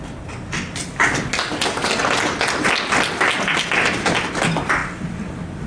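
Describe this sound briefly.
Audience applauding.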